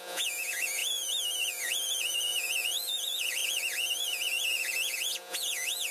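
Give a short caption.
Small handheld electric grinder grinding on the steel strap mount of a truck frame. Its high whine wavers in pitch as it bears into the metal.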